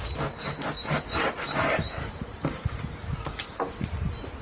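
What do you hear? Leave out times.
Kitchen knife cutting through a large piece of raw meat, the blade slicing and scraping and tapping now and then on a wooden cutting board.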